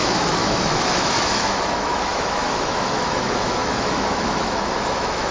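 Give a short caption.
WashTec SoftCare 2 Pro gantry car wash in its brush wash: the spinning roof and side brushes scrub the car under water spray, giving a steady rushing, splashing noise.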